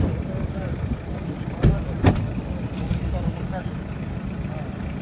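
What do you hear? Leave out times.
KrAZ Spartan armoured vehicle's engine running steadily as a low hum.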